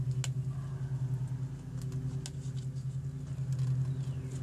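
A steady low mechanical hum with a rapid pulse, like a motor running nearby, with a few light metallic clicks and scrapes as a piston compression ring is squeezed, turned and seated in the cylinder bore.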